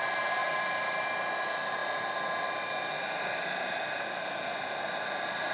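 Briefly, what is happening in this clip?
Small gas turbine engine of a radio-controlled helicopter running in flight: a steady jet whine with several high tones that drift slightly in pitch over a hiss.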